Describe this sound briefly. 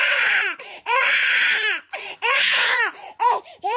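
Infant crying hard: a dozen or so wails, each rising and falling in pitch, with short breaks for breath between them.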